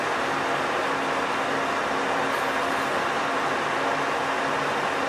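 Metal lathe running steadily under power, a constant mechanical hum and whir with a faint low tone, as a drill in the tailstock chuck works into the end of a plastic bar.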